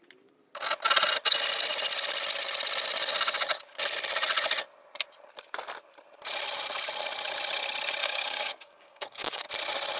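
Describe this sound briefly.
Hand backsaw cutting oak for a tenon, in three long runs of steady sawing.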